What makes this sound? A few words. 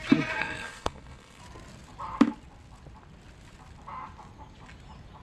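animal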